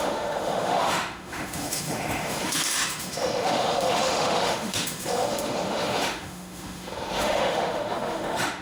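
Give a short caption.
Shortybull growling in repeated rough bursts while tugging on a plush toy: play growling in a game of tug-of-war. A few bursts are louder and sharper.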